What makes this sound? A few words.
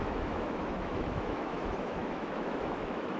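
stream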